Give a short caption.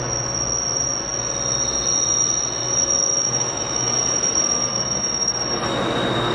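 Diesel locomotives working hard up a steep grade: a steady engine drone that grows louder as the train approaches, with a continuous high-pitched squeal from the wheel flanges on the curve.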